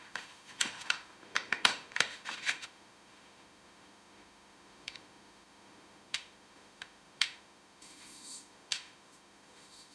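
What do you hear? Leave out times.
Plastic candy-kit tray and its card packaging handled, with crinkling and a quick run of small clicks.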